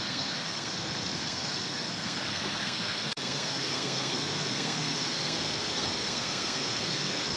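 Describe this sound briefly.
Food sizzling in oil in a wok over a wood fire, a steady hiss with a few faint pops.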